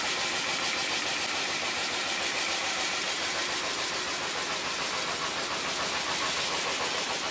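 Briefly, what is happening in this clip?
CCM-003S carved cutting machine running steadily as it cuts wooden spoon blanks from wood veneer sheets fed into it.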